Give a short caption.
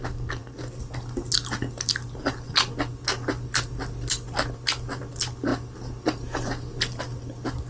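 A person chewing crisp raw vegetable wraps of cabbage and perilla leaves close to the microphone, with crunching at a steady chewing rhythm.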